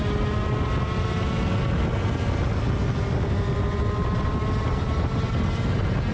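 A 125cc shifter kart's two-stroke engine running hard, its note climbing slowly in pitch, under a heavy rush of wind noise.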